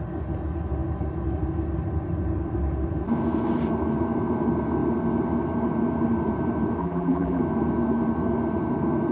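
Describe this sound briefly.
Car driving: a steady engine drone over low road rumble.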